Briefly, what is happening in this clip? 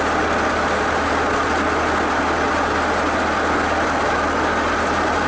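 A mid-1970s skid steer's engine running steadily at an even pitch while the machine holds and lowers an engine hung from its bucket on chains.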